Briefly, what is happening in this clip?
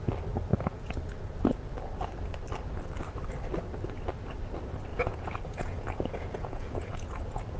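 Close-miked chewing and biting of crispy fried chicken and noodles, with many small sharp crunches and wet mouth clicks.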